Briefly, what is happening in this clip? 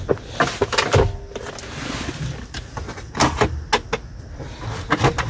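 Hands tapping, pressing and knocking on the interior trim of a 2018 Audi A5 Cabriolet: the plastic centre-console panels, a storage compartment and the glovebox lid. A long run of small clicks and knocks with some rubbing.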